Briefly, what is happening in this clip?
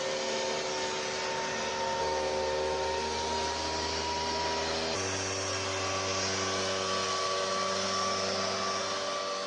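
Two-stroke engine of a Solo motorised backpack mist blower running steadily, with a strong rush of air from its blower hose as it fogs insecticide.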